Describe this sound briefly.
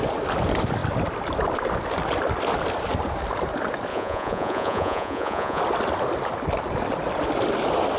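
Sea waves lapping and washing close by, mixed with wind noise on the microphone, in an uneven steady rush that swells and eases.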